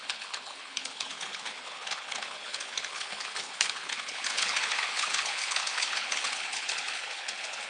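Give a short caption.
Model train running through the station: a small motor whirring under a rapid clatter of wheels over the rail joints.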